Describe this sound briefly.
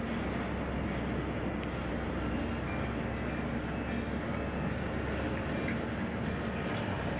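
Steady rumble and rushing air inside a moving cable car cabin.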